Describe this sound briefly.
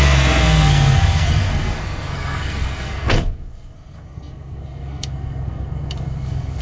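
Dodge Ram 1500's 5.7-litre HEMI V8 idling just after starting.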